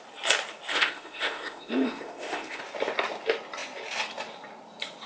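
Close-up chewing of a mouthful of rujak, grated raw tuber and lettuce in peanut sauce, with crisp crunching noises about twice a second. There is a short hummed murmur about one and a half seconds in.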